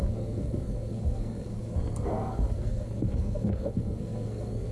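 Wind rumbling on the camera microphone, with a short, brighter sound a little over two seconds in.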